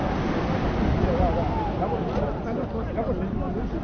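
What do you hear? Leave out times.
Steady wind buffeting the microphone over surf at the shore, with many distant voices calling and chattering underneath.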